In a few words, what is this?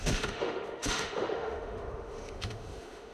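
shotgun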